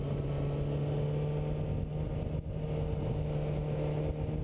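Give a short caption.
Yamaha R6 sportbike's inline-four engine running at speed, its pitch rising and falling gently several times with the throttle, over heavy wind rumble on the bike-mounted camera.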